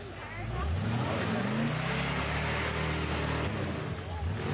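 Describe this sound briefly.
Off-road Jeep's engine revved hard again and again as it churns through deep mud, the revs climbing and falling several times.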